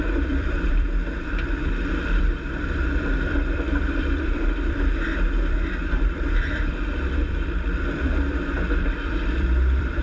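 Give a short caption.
A 4x4 off-road vehicle driving slowly over a rough, rocky track.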